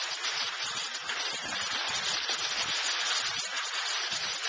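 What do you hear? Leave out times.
Skis sliding over soft, slow spring snow, a steady hiss.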